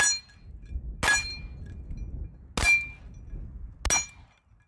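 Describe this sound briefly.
Six shots from a Ruger PC9 9 mm semi-automatic carbine, each with the ring of a steel plate target being hit.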